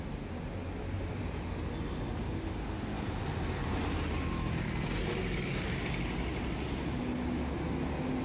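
City street traffic: cars and motor scooters passing, a steady engine rumble that grows louder around the middle as scooters go by.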